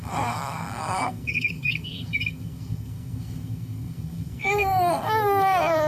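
Infant cooing and babbling: a short coo about half a second in, a few high squeaks a moment later, then a longer drawn-out coo near the end that slides down in pitch.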